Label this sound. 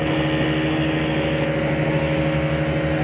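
boat engine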